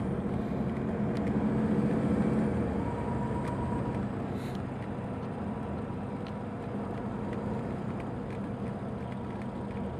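Inside the cabin of a 2015 MCI D4505 coach at highway speed: the Cummins ISX diesel engine drones steadily under road and tyre noise, a little louder in the first few seconds and then easing off slightly. Small rattles click now and then.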